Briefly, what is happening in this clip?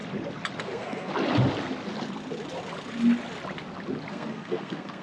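Water sloshing and wind noise around a small fishing boat at sea, with a few short knocks.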